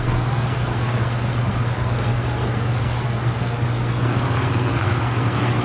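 Steady high-pitched insect chirring, as of crickets on a summer evening, over a constant low hum. A faint drone joins in near the end.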